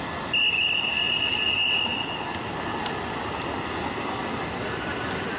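City street traffic noise with a loud, steady high-pitched squeal that starts abruptly about half a second in and fades out after about two seconds.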